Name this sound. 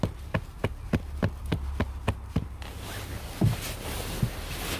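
ticking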